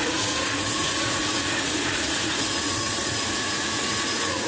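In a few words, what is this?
hand dryer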